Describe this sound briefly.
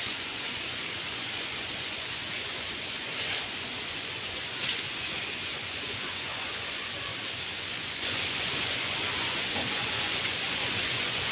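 Steady hiss of background noise with no clear source.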